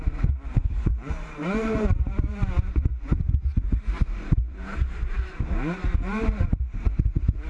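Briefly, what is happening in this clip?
Motocross bike engine revving hard and dropping back again and again as it accelerates, shifts and slows around a dirt track. Heavy wind rumble and frequent knocks from the bumps come through the helmet-mounted camera.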